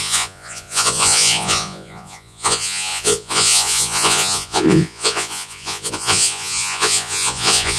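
Metal spoon stirring chopped fruit in milk in a stainless steel pot: wet swishing broken by frequent, irregular clinks of the spoon against the pot.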